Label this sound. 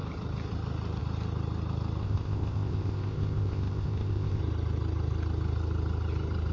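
SUV engine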